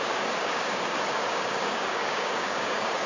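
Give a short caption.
River rapids: white water rushing and churning over rocks in a small cascade, a steady rush that doesn't change.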